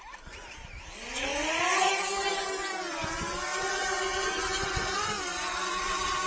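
A small DJI Mavic quadcopter's motors and propellers spinning up about half a second in, the buzzing pitch rising and then holding steady with slight wavers.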